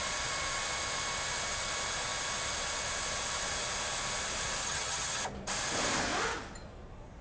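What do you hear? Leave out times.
Compressed air hissing from a shop air line and air tool, in four steady runs that start and stop abruptly.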